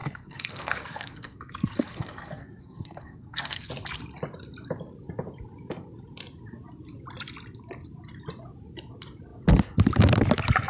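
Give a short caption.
Water sloshing and dripping as fish are worked out of a wet gill net into a plastic bucket.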